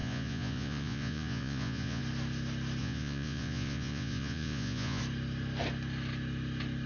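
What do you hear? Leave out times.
A cloth or pad rubbing over the textured cast-iron surface of a wood stove, as the stove's finish is worked over.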